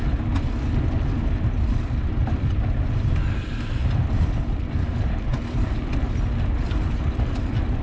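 Wind rushing over the microphone of a bicycle being ridden fast, a steady low rumble with no break.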